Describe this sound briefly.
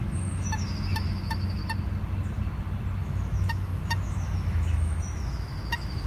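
Wild birds calling and singing: many short, high pips and chirps.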